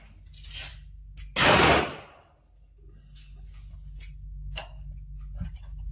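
A single 9mm shot from a Glock 19 pistol about one and a half seconds in: a sharp crack with a short echo off the range walls. A few faint ticks follow.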